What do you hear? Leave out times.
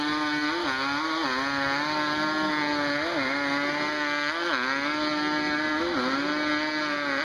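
Two-stroke 250R ATV engine revving hard under load.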